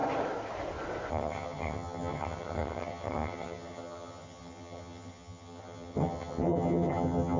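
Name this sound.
footsteps in vegetation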